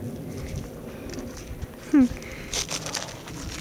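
Soft rustling and scuffing of a dog's steps through dry brush and dirt, with a few sharper scuffs past the middle. A person gives a brief 'hmm' about halfway through.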